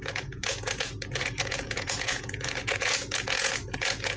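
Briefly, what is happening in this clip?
ShengShou 3x3 speedcube being turned fast, a dense run of rapid plastic clicks and clacks from its layer turns, on a cube its owner finds very stiff to turn.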